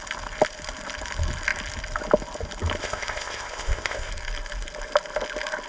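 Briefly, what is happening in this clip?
Underwater sound picked up by a submerged camera: a steady muffled wash of water dotted with many faint crackling clicks.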